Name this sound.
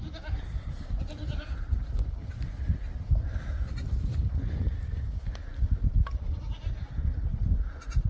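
goat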